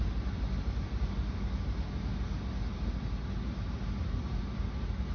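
Steady low rumble of a ferry under way at sea, with a faint steady hum over it and wind buffeting the microphone on the open deck.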